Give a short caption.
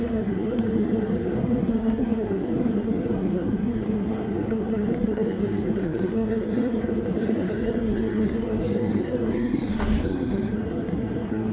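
Bus or tram standing at a stop with its onboard equipment humming steadily.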